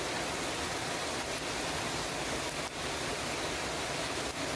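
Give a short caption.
Heavy rain falling on a metal roof: a dense, steady hiss.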